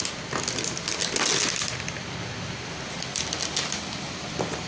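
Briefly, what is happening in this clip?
Plastic food containers and a tub lid handled on a table.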